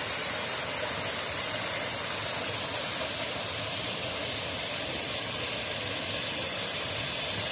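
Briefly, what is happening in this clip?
Waterfall's falling water rushing in a steady, loud, unbroken noise.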